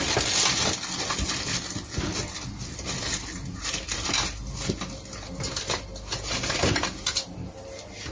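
Someone rummaging through loose resistors and their packets or tape strips in search of the right value: irregular rustling and crinkling with small clicks and knocks, loudest about half a second in.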